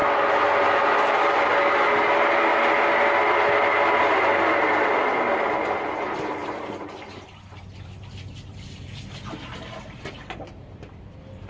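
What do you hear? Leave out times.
Ridgid K-60 sectional sewer machine running with 7/8-inch cable spinning in the drain line: a loud, steady motor whine and cable rattle.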